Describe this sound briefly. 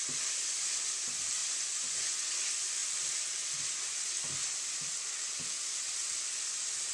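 Onion and celery sautéing in canola oil in a pan, sizzling steadily while a wooden spoon stirs them.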